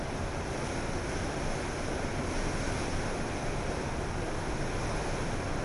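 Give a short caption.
Hurricane wind blowing hard through palm trees and buffeting the microphone: a steady rushing noise with a gusty low rumble.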